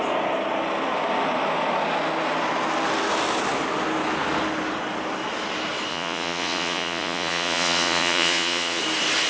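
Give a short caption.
De Havilland Canada DHC-6 Twin Otter's twin PT6A turboprops droning with propeller hum as it flies in low and lands.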